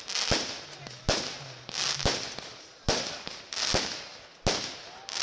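Aerial fireworks going off in a quick, regular run: about six loud bangs a little under a second apart, each preceded by a short hiss.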